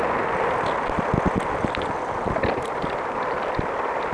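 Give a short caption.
Steady rush of wind noise over a bicycle-mounted microphone.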